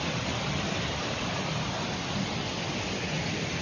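Mountain stream flowing over rocks: a steady, even rush of water, with a thin steady high hiss above it.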